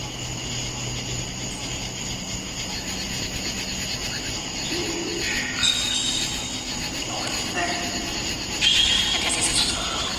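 Night insect chorus: crickets chirring steadily in several high-pitched bands. A few brief louder sounds come through about five and a half and eight and a half seconds in.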